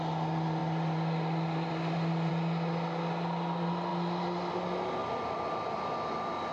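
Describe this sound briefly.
Airbus A320-family airliner's jet engines running at ground idle after pushback: a loud, steady hum and whine.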